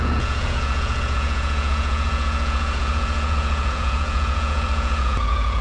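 Triumph Tiger 900 Rally Pro's 888 cc inline-three engine idling steadily just after being started. It cuts off suddenly at the very end.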